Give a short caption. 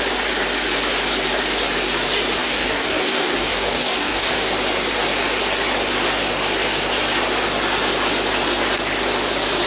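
Steady rushing of water circulated by aquarium filters and pumps, with a steady low hum underneath.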